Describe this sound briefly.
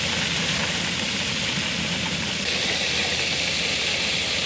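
Finn bark blower truck running steadily, with the rush of air and shredded mulch blowing out of the hose.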